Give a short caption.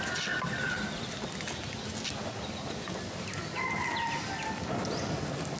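Chickens clucking and birds calling in the background.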